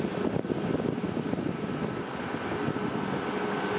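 Beech 1900C's twin Pratt & Whitney PT6A turboprop engines running on the runway for takeoff, heard from afar as a steady rushing drone. A thin, high whine joins about three seconds in.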